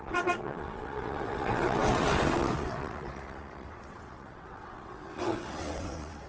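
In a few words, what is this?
vehicle horn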